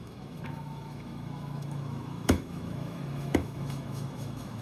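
A large knife chopping down through bony fish chunks on a cutting board: two hard chops about a second apart, the first the louder, over a steady low hum.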